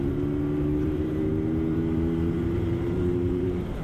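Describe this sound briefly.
Vintage Vespa scooter's two-stroke single-cylinder engine running under way, with wind noise on the microphone.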